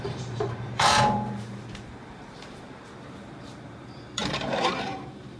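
A metal loaf tin clanks once, sharp and ringing, about half a second in as it is lifted out of the oven with a mitt; near the end it rattles and scrapes as it is set down on a wire cooling rack.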